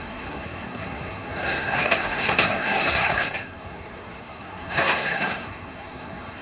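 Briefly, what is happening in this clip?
Butter, minced scallion whites and ginger sizzling gently in a stainless steel sauté pan on a gas burner.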